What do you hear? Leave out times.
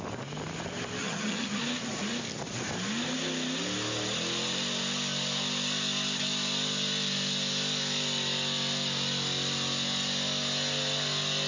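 Mud-bog trucks' engines revving hard in deep mud, the pitch rising and falling over and over.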